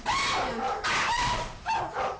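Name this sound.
dog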